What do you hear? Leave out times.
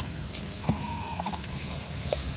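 Insects droning steadily at one high pitch over a low steady rumble, with a few faint clicks and rustles scattered through.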